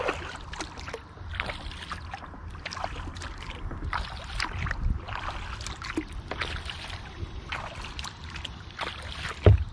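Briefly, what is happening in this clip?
Kayak paddle strokes in calm lake water beside a Wilderness Systems Tsunami 120 kayak.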